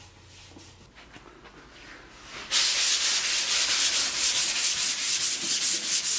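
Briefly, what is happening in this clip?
Paintbrush scrubbing emulsion paint onto the side of a birch-plywood drawer in rapid back-and-forth strokes.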